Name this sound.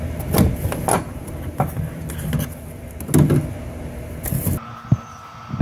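electrical connector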